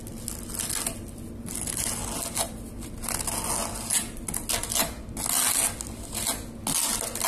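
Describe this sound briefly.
Serrated table knife scraping a thick spread across a slice of dry, crunchy toast.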